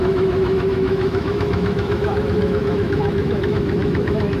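Engine of a covered passenger boat crossing the lake, running steadily with a level hum and a fast, even knocking.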